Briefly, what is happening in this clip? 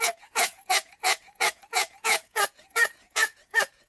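Rose-ringed parakeet calling.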